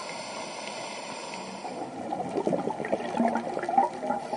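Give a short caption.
Underwater sound during a scuba dive.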